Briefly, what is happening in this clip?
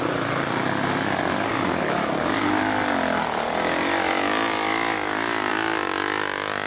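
Sport quad engines revving hard as several ATVs climb a steep dirt hill one after another, the pitch rising and falling with the throttle throughout.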